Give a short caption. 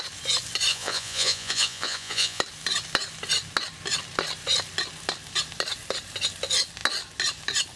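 Chopped garlic and chili.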